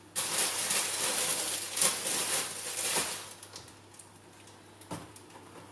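Vegetables and their plastic packaging being handled, a rustling crackle for about three seconds, then a few knife taps on a plastic chopping board.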